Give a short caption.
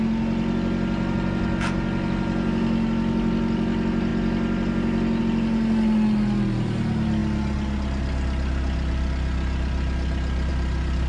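Truck engine driving the hydraulics of a HIAB knuckle-boom crane, revving up and holding as the crane's levers are worked.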